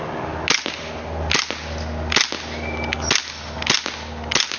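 Echo 1 Timberwolf gas blowback airsoft pistol firing six shots in steady succession, each a sharp crack of gas and cycling slide, spaced less than a second apart.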